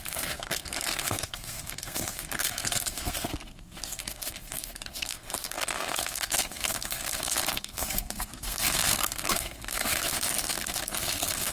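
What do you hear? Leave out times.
Plastic packaging being torn open and handled by hand.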